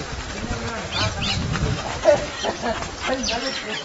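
Water buffalo walking over dry dirt ground, its hooves thudding softly, with birds chirping and people talking in the background.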